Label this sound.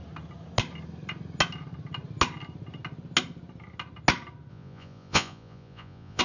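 hammer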